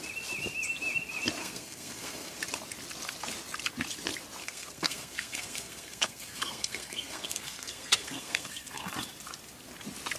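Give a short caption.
Young hogs grunting and snuffling as they move about in their pen, with irregular short grunts and scuffling throughout.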